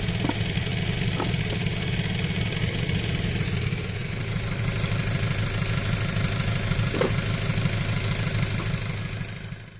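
An engine running steadily, with a few light knocks, likely metal engine parts being handled. The sound cuts off abruptly near the end.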